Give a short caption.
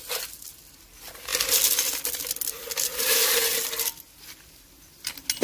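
Crushed 20 mm stone aggregate rattling as it is poured from a metal scoop into a steel density cylinder.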